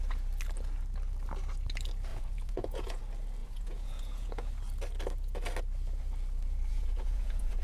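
Close-up chewing and biting of fried chicken fingers, fries and toast, wet mouth sounds with scattered small clicks and one sharper click about three seconds in, over a steady low hum.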